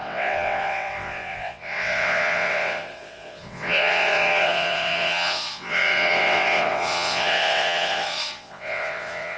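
Sheep bleating over and over, a series of about eight long, wavering bleats, roughly one a second.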